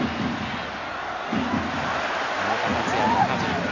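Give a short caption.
Football stadium crowd noise: a steady mass of supporters' voices, with chanting that rises and falls in pitch.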